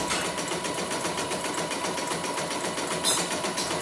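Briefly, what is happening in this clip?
Computerized embroidery machine stitching a test design: a steady, rapid needle rattle.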